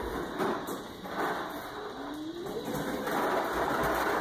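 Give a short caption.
Plastic Fisher-Price toy lawnmower pushed across a hardwood floor, its wheels and mechanism rattling and clattering.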